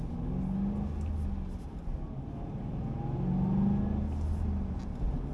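The 2005 Ford Mustang GT's 4.6-litre V8, heard from inside the cabin, pulling through two gentle accelerations. The engine note rises, drops back briefly about one and a half seconds in, then rises again.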